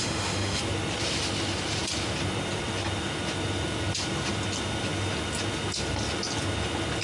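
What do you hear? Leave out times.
Metal cutlery clinking and scraping against a glass plate of fried noodles during eating: scattered sharp clicks.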